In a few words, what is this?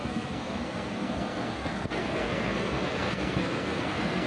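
rushing water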